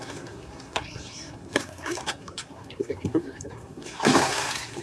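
Shallow water lapping and trickling against shoreline rocks, with a loud splash about four seconds in as a hooked black drum thrashes at the surface.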